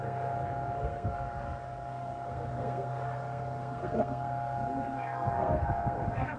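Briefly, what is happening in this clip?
Kite flutes (sáo diều) on a kite flying in strong wind, sounding a steady droning chord of several held tones.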